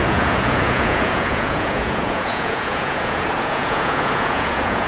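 Steady street ambience: an even, continuous rumble and hiss with no distinct events.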